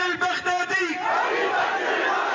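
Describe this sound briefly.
A large crowd of men shouting and chanting together, many voices raised at once in a rhythmic chant.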